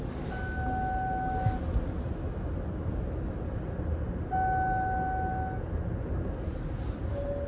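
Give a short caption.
Interior rumble of a New Red Arrow electric train car.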